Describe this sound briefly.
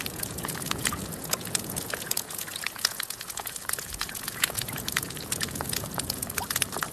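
Underwater recording of a living coral reef: a dense crackle of fish calls and clicks over a low wash of surface waves.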